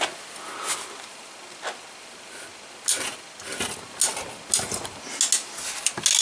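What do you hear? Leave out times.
Irregular metallic clicks, clinks and knocks of hand tools and steel engine parts being handled while prying stubborn gearbox parts out of a disassembled 125cc motorcycle engine's aluminium crankcase, with a few longer scraping sounds.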